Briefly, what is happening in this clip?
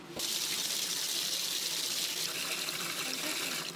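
Snack-shop kitchen sounds.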